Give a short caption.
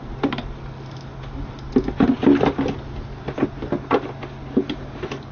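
Scattered clicks, knocks and light rattles of metal and plastic parts being handled and set back in place in a car's engine bay, in several short clusters, over a steady low hum.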